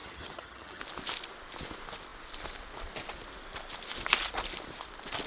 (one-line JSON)
{"title": "土板產業道路, Daren Township - mountain trail", "date": "2018-04-05 21:59:00", "description": "Follow tribal hunters walking on mountain trail, Ancient tribal mountain road, stream", "latitude": "22.44", "longitude": "120.86", "altitude": "236", "timezone": "Asia/Taipei"}